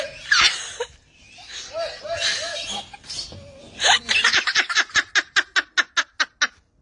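A person laughing hard in quick, even bursts, about six a second, in a long run from about three and a half seconds in and again near the end.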